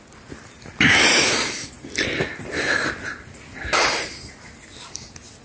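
Heavy breathing close to the microphone: four breaths about a second apart, the first the loudest.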